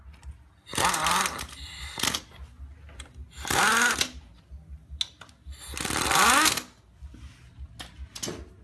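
Small Honda single-cylinder four-stroke motorcycle engine running with a fast, even putter. It is revved up by hand about four times, each rev rising and falling in pitch. The engine is running again with its new timing chain fitted.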